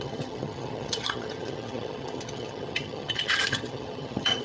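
Eggshell being broken open and pulled apart by hands in thin plastic gloves: scattered small cracks and crackles, a quick run of them about three and a half seconds in, and a sharp click near the end.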